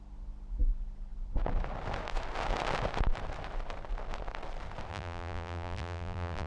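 Crackling hiss full of small clicks that starts abruptly about one and a half seconds in, swells to one loud pop about three seconds in, then goes on as a steady crackle with scattered clicks.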